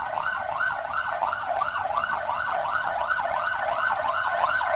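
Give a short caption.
Emergency vehicle siren on a fast yelp.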